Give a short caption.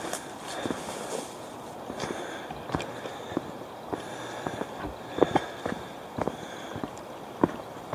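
Footsteps of a person walking along a dirt forest trail scattered with fallen leaves: a run of irregular crunching footfalls.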